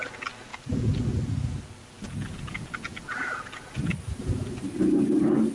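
Scattered keystrokes on a computer keyboard with soft low thumps, as code is edited in a terminal text editor. A brief low murmur comes near the end.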